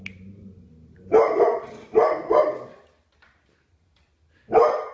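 Labrador barking at the television: three loud barks close together about one and a half seconds in, then one more near the end.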